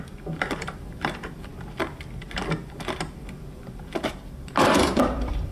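A run of small clicks from a briefcase's brass combination-lock wheels turning under a thumb, then a louder double snap of the latches springing open about four and a half seconds in.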